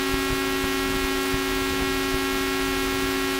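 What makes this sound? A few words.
hum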